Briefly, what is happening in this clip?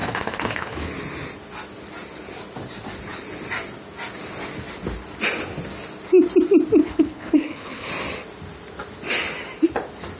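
Small wet dog scrambling and rubbing itself on carpet and furniture to dry off: irregular scuffling and rustling with the dog's heavy breathing.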